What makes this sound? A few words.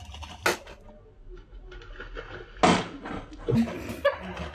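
laughter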